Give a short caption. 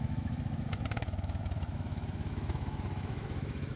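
Wheel Horse garden tractor engine running steadily as the tractor drives through mud.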